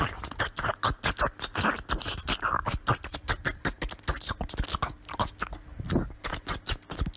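A small dog biting and chewing watermelon flesh up close, with rapid, irregular crunching and smacking several times a second.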